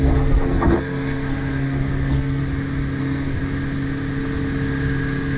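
Engine of a rigid inflatable boat running steadily at speed: an even hum under the rush of wind and water. There is a brief louder burst of noise about half a second in.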